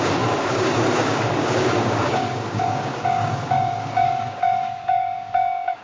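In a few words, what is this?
level crossing bell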